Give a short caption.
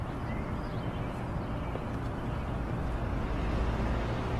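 Outdoor ambience: a steady low rumble.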